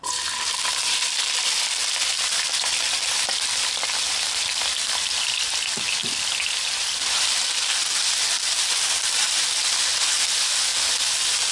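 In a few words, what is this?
frying onion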